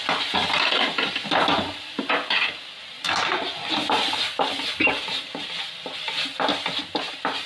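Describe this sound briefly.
Wooden spatula scraping and knocking against an aluminium kadai as onion masala is stirred, in quick repeated strokes, over the sizzle of a little added water cooking off in the hot pan.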